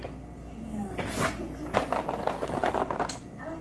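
Cardboard cereal boxes being handled and swapped, with a few light knocks and rustles.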